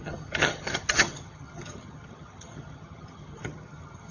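Light clicks and taps of a crystal wall lamp's metal fittings and cut-glass parts being handled and fitted together: a quick cluster in the first second or so, then a few scattered clicks.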